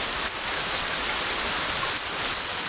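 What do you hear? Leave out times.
Steady rain, an even hiss of falling drops with no breaks and no thunder.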